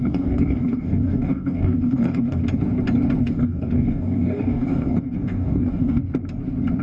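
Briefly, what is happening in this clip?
Steady running noise of a small train moving along the track, heard from close beside the wheels.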